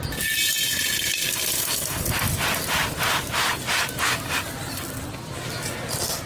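Coarse sand poured into an iron kadai: a loud hiss as it pours, then rhythmic scraping pulses, about three a second, as the last of it is shaken and scraped out, and a brief soft rustle near the end as it is spread by hand. The sand bed serves as an oven substitute for baking the cake.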